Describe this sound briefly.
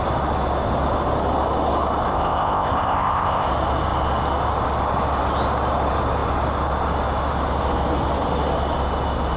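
Crickets trilling steadily at a high pitch, with shorter chirps repeating just below, over a low steady rumble.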